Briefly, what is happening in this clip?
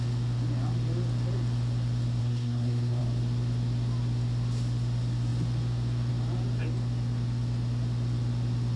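A steady low electrical hum with a faint higher overtone and a hiss underneath, with faint voices in the background.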